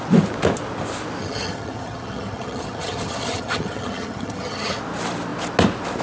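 A straight stick swung through a wushu form, with faint swishes and two sharp knocks. The first knock comes about half a second in, and a louder one about five and a half seconds in.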